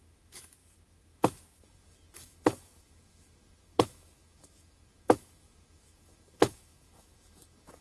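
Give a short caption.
Axe chopping into a felled tree trunk.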